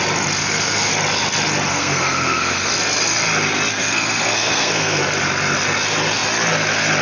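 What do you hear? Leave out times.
Brush cutter engine running fast with its nylon-line trimmer head cutting grass.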